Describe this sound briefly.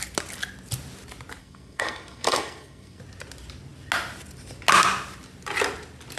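Clear plastic slime tubs being flexed and squeezed while foam-bead slime is worked out of them, giving irregular sharp plastic clicks and stretches of crinkly crackling from the foam beads.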